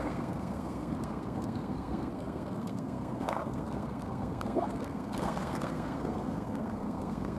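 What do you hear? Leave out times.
Steady wash of sea water and wind at the water's edge, with a few short splashy sounds.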